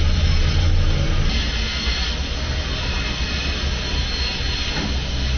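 A steady low rumble with an even hiss over it, like a running motor or machinery, a little brighter in the hiss about one and a half to two and a half seconds in.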